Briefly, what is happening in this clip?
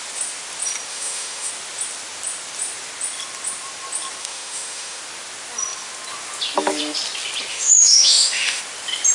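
Birds chirping.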